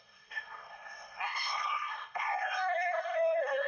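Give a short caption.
Siberian husky howling. A few short whining yelps come first.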